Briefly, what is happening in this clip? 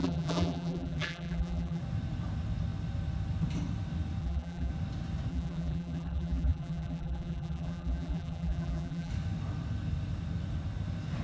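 Commercial kitchen ambience: a steady low hum of fans or ventilation, broken by a few short clatters of pans and utensils.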